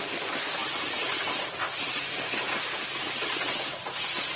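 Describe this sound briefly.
Automatic switch assembly machine running.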